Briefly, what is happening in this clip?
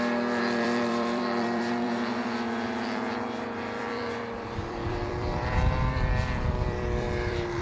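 Radio-control Precedent Stampe scale biplane flying overhead.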